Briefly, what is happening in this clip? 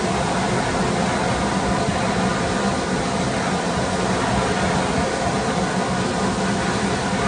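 Steam locomotive hissing steadily, with a faint hum underneath and no beat of exhaust.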